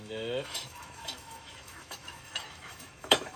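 Cutlery and dishes clinking on a table, with small scattered clicks and one sharp clink near the end that is the loudest sound. Near the start, a short drawn-out vocal sound with a sliding pitch.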